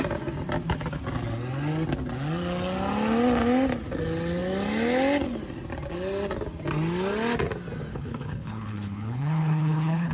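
Off-road buggy engine revving in repeated bursts, about six times: each time the pitch climbs for around a second, then the throttle is let off and it drops back, as the buggy drives through mud.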